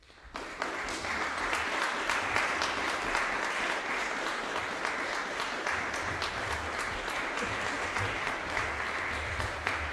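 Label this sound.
audience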